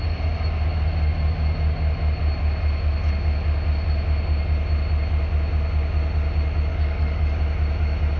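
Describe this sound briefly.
GEC-Alsthom 6FE electric locomotive running slowly on a turntable, a steady low hum with a fast even pulse.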